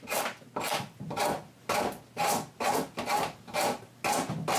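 Draw knife shaving wood off a log's end to round it into a tenon: short, even scraping strokes, about two a second.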